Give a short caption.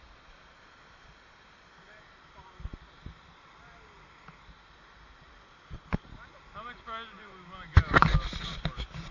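Short calls from voices at a distance over the faint steady rush of a rocky creek.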